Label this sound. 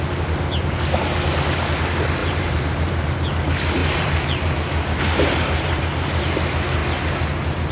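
bird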